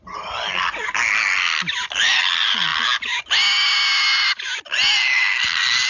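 A dog howling: several long, high-pitched howls, each about a second, one after another.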